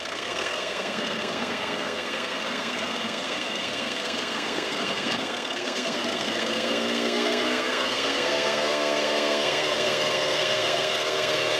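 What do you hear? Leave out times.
1987 Johnson 6 hp two-stroke outboard running on a newly swapped carburetor, fitted to cure a bog.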